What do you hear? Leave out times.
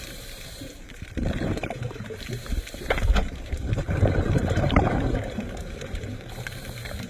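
Scuba regulator breathing recorded underwater.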